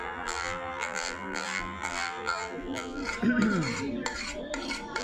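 Metal scraping and clinking as cooked rice is scraped and knocked out of a pressure cooker into a steel bowl: repeated, irregular scrapes and small knocks of metal on metal.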